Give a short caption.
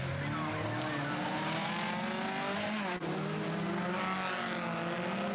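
Several jokkis (folk-racing) car engines racing on a gravel track, revving up and dropping back over and over as the drivers shift and lift through the corners.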